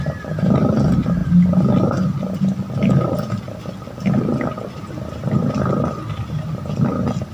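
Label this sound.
cat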